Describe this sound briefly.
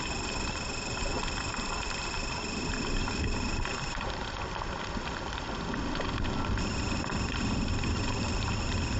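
Underwater reef ambience: a faint steady hiss with scattered sharp clicks and crackles.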